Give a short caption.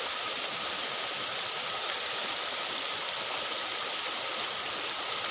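Steady noise of a stream's running water, without a break.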